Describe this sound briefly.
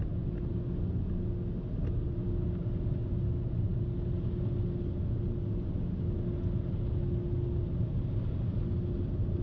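Automatic drive-through car wash heard from inside the car cabin: a steady rumble of the wash machinery and water over the car, with a steady hum that breaks off now and then.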